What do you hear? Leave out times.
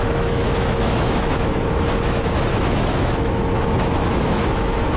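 Supercharged Yamaha GP1800R SVHO jet ski's four-stroke four-cylinder engine accelerating hard from low revs.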